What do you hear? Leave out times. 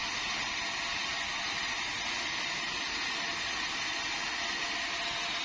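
Vertical band sawmill running steadily, its blade sawing through meranti timber as the log is fed past it.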